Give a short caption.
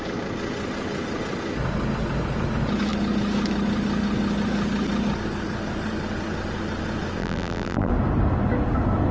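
Car engine and road noise heard inside the cabin: a steady drone whose pitch and loudness change abruptly several times.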